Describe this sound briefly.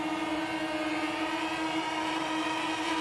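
ZMR250 quadcopter's motors and propellers buzzing steadily in flight at a nearly constant pitch.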